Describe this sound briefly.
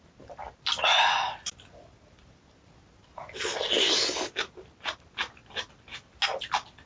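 Close-miked eating sounds: a few noisy slurps.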